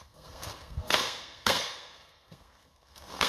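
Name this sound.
revolver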